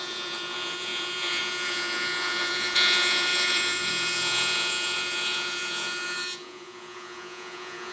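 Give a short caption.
Table-mounted router with a flush-trim bit cutting a timber cot slat clamped in a template copy jig.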